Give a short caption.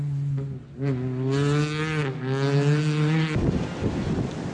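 Peugeot 206 rally car at full stage pace, its engine revving hard, the pitch repeatedly dropping and climbing again as it brakes, shifts and accelerates.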